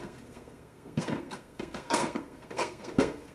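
Red lid of an electric pressure cooker clacking and knocking against the pot as it is twisted and pushed down, several sharp knocks about a second apart. The lid is refusing to lock into place.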